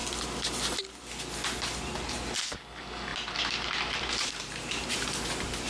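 Plastic crinkling and small irregular clicks as gloved hands work open a plastic tub of Cool Whip whipped topping, over a steady low hum.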